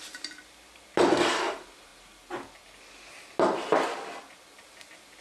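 A few sharp knocks of hard objects being handled, each with a short clattering tail: two loud ones about a second and a half and three and a half seconds in, with a fainter knock between and another right after the second.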